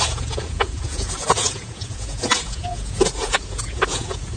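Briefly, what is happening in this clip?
Kitchen knife slicing a tomato and tapping on a wooden cutting board: faint, irregular taps.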